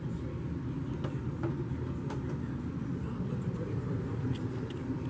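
A steady low hum, with a few light clicks scattered through it.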